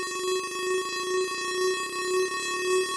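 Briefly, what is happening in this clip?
A Thirty Dollar Website browser sound sequencer looping one block sound with the tempo raised every loop, so the repeats run together into a steady buzzing tone.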